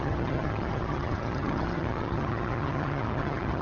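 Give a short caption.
Outdoor town-street ambience: a steady low rumble under a thin hiss.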